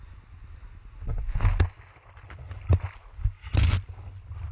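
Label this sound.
water splash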